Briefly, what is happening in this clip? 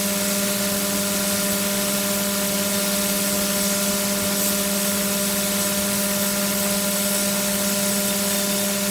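Steady electrical hum with several fixed tones over a constant hiss, unchanging throughout: noise from the nest-box webcam's audio feed.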